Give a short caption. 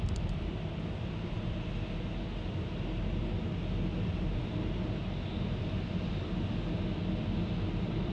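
Steady car running noise heard from inside the cabin while driving: low engine and tyre rumble with road hiss. A few brief clicks.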